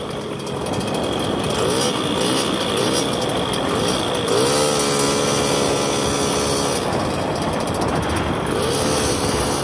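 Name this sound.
motorbike engine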